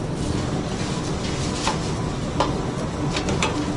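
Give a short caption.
Steady low hum and rushing of kitchen equipment.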